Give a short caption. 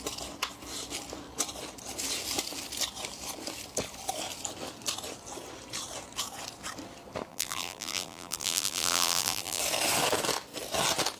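Freezer frost crunching and crackling as gloved hands scrape it from inside a chest freezer and pack it into a ball.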